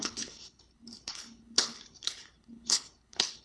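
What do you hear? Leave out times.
Scissors snipping through a sticker sheet: a string of short, crisp, uneven cuts.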